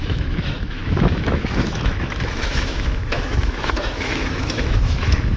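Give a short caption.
Wind buffeting the microphone while a mountain bike is ridden over rough trail, with a heavy rumble and many scattered clicks and rattles from the bike and tyres.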